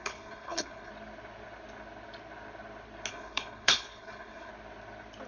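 Forks clicking against a ceramic bowl and plate while eating, a handful of sharp clinks with the loudest about three and a half seconds in, over a steady low hum.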